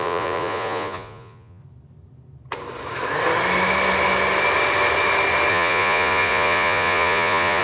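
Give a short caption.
Countertop blender with a glass jar running, liquefying dandelion greens in water.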